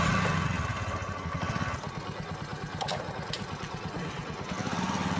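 Small single-cylinder motorcycle engine idling just after starting, with a fast, even beat. It runs a little higher at first, settles after a couple of seconds, and picks up slightly near the end.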